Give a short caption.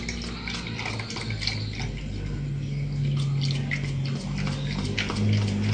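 Masa water (corn dough mixed with water) trickling and dripping through a mesh kitchen sieve into a plastic bowl, with small wet clicks and squelches as fingers work the masa against the mesh. A steady low hum runs underneath.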